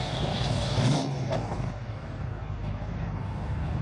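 Car engines running loud and low, with a hissing noise over them that stops about a second in.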